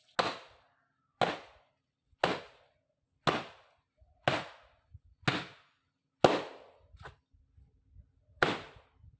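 Wet cloth being beaten by hand against a stone washing slab: about nine sharp slaps, roughly one a second.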